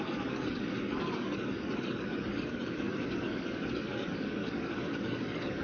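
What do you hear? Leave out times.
Gas burner of a commercial Chinese wok range running lit under a wok: a steady, even roar.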